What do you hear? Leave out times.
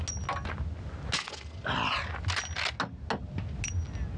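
Suppressed Marlin Dark .44 Magnum lever-action rifle firing 400-grain subsonic cast bullets in a quick string of muffled shots, with the lever worked between them. Bullets hit steel targets with sharp clangs, some left ringing.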